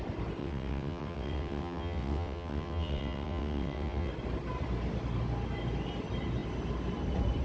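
MRT-3 Dalian light rail train starting to pull out of the station: a steady low rumble of wheels and running gear, with a few faint high whines, growing a little louder toward the end.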